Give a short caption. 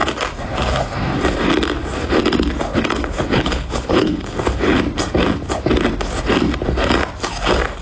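Close-miked crunching and chewing of mouthfuls of white shaved ice.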